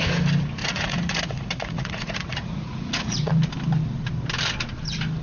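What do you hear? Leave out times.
Thin aluminium foil trays being handled and set into dry soil: scattered clicks and crinkles at irregular intervals, over a low steady rumble.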